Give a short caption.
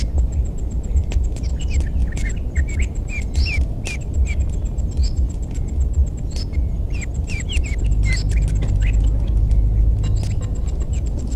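Ducklings peeping softly in short, scattered chirps, with occasional clicks and rustles.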